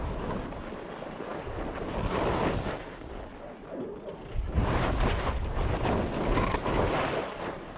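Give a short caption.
Wind rushing over the microphone during a fast ski descent, with skis scraping the snow in repeated turns over moguls.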